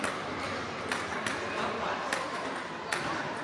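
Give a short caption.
Table tennis rally.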